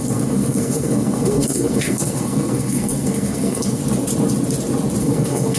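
Burning logs in a fireplace crackling and popping irregularly, over a steady low rumble. One louder pop about two seconds in.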